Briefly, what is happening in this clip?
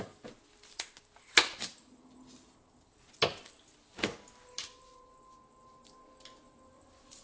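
Tarot cards being handled and laid down: a string of separate sharp snaps and taps.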